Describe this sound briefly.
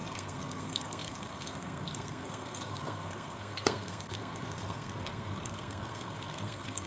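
Breaded mashed-potato pieces deep-frying in hot oil in a stainless steel saucepan: a steady sizzle with small crackles throughout. A few sharp knocks stand out.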